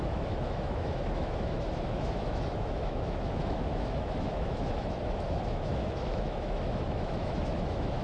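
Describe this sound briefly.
A car driving at a steady speed, its tyre and road noise a low, even rumble with some wind noise mixed in.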